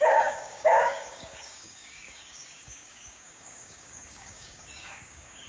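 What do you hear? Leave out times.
American-type hunting hound baying while trailing game by scent.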